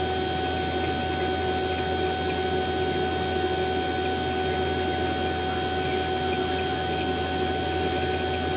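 Fieldpiece VP85 two-stage rotary-vane vacuum pump running with a steady, constant hum. It is pulling a deep vacuum of about 210 microns on an empty refrigerant recovery tank, near the end of the evacuation.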